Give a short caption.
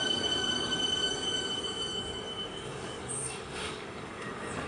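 Siemens Nexas electric multiple unit at the platform, giving off a steady whine of several tones from its electrical equipment over a low rumble.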